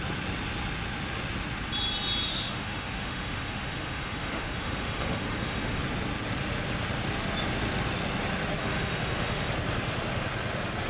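Motorcycle riding slowly in traffic on a wet road: steady engine and road rumble with a constant hiss. A short high beep sounds about two seconds in.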